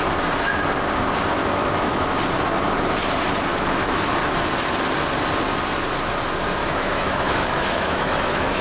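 Steady loud machinery noise of a seafood processing plant, an even rumble and hiss with a faint steady hum, without any break.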